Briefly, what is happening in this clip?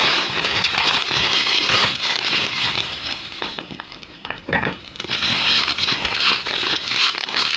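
Plastic bubble wrap crinkling and crackling as hands pull it apart to unwrap a package. It comes in several long bouts with quieter pauses between.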